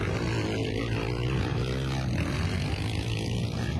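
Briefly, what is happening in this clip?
Motocross dirt bike engines racing on the track, several engines revving at once with their pitch rising and falling again and again.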